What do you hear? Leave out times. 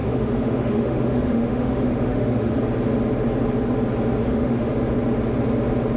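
Diamond DA40's piston engine and propeller droning steadily in cruise, heard from the cabin.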